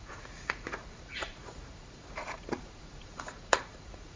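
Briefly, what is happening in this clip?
Small clicks and short scrapes of hands working a servo control head into the servo frame in a carbon model-glider wing, at irregular intervals.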